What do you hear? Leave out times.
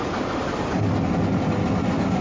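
Boat and water noise with a low steady rumble.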